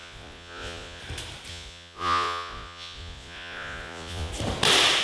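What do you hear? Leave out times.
Thuds of bare feet and blows on the training mats during a full-contact fight, with sharp breaths.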